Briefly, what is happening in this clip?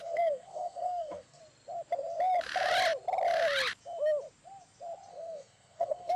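Spotted dove and green pigeon calling back and forth: quick runs of short cooing notes repeat again and again.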